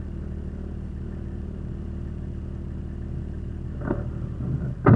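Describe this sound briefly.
The Land Cruiser troopy's diesel engine running quietly and steadily.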